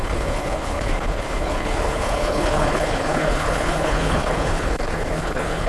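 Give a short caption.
Motorcycle cruising at steady speed.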